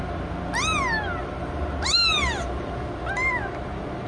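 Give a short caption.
A very young kitten mewing loudly.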